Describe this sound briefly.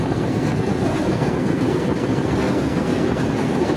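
Indian Railways passenger train running at speed, heard from an open coach doorway: a steady rumble of wheels on rails mixed with rushing air.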